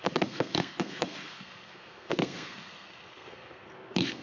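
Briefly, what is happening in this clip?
Riakeo 'Leidenschaft' 77-shot firework compound cake in 25 and 30 mm calibre firing.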